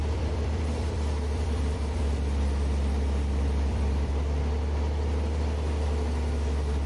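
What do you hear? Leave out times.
Large band sawmill running steadily with a loud, even low hum.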